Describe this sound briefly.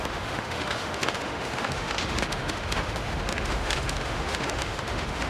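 Large cloth flag flapping and snapping in a strong wind: a steady rushing noise thick with irregular crackles.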